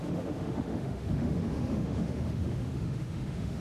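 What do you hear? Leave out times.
Heavy rain and running floodwater.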